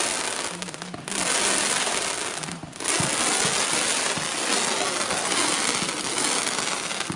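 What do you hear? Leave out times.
Fireworks going off: ground fountains and rising comets give a dense, continuous hissing and crackling of sparks.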